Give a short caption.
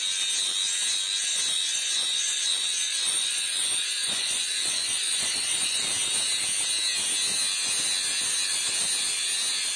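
Angle grinder running with a steady high whine.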